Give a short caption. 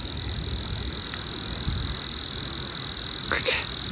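Crickets trilling steadily, one continuous high-pitched trill, on a warm November night.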